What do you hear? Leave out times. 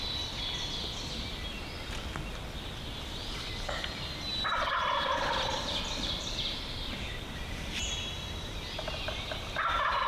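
Wild turkey toms gobbling in the distance.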